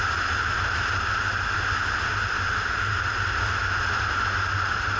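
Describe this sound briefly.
Motorcycle riding at road speed, heard from a handlebar-mounted camera: steady engine and wind rush.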